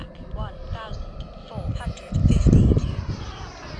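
Twin electric ducted fans of a large RC model jet flying by, a whine that falls in pitch as it moves away, with a loud gust of wind on the microphone a little past halfway.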